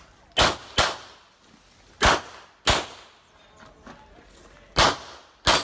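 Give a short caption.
Gunshots fired in an uneven string, singles and quick pairs, about eight in all, with metallic ringing that fits bullets striking steel targets.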